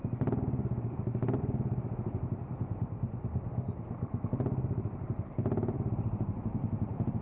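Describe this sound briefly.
Motorcycle engine running steadily under way.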